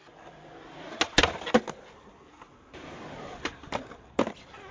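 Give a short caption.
Skateboard wheels rolling on concrete, broken by about a dozen sharp cracks of the board striking the ground, several of them in quick pairs.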